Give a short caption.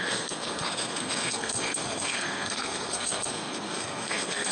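Two Brussels Griffon dogs play-fighting, with short dog noises and scattered sharp clicks and scuffles of paws on leaf litter throughout.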